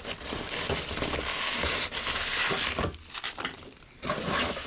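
Packing peanuts and a cardboard box being handled: scratchy rustling and crackling with small clicks, easing off for about a second about three seconds in, then picking up again.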